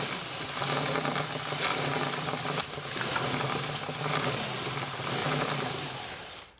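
Stiff-bristled chain brush scrubbing a kerosene-soaked motorcycle drive chain as the chain runs through it, a steady scratchy rasp over a low hum of the turning chain and rear wheel. It stops abruptly near the end.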